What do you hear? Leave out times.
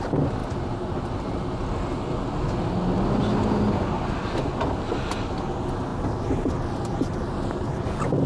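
A tipper lorry's diesel engine running steadily, heard from inside the cab as the lorry shunts slowly round a tight turn. A few sharp clicks and knocks sound over it.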